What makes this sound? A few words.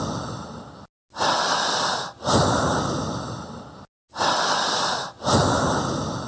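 breathing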